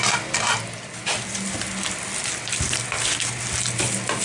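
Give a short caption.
A wire whisk scraping grated carrot off a wooden board into a bowl, a quick run of scrapes and taps.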